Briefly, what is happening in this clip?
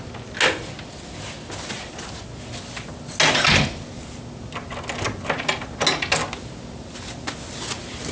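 Wooden office door being handled: clicks of its lever handle and latch.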